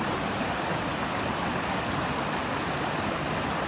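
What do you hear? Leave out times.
A rocky forest creek rushing steadily, a constant hiss of flowing water.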